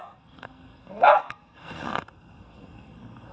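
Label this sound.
dog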